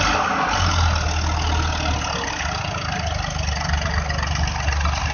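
Sonalika DI 750 tractor's diesel engine working steadily as it drags a rear blade through sand, with a second tractor's engine running close by. A short rush of noise comes right at the start.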